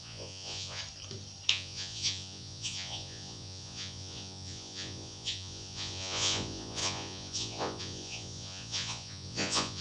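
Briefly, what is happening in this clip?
Close-miked chewing of hand-eaten rice with methi shak: wet, irregular mouth clicks and smacks.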